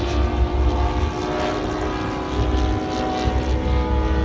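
Engine and propeller of a radio-controlled model warbird in flight, a steady drone with several evenly spaced overtones.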